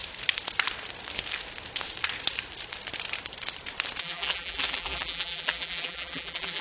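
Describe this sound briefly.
Brush pile of branches burning in open flames, crackling with a dense, continuous run of sharp pops.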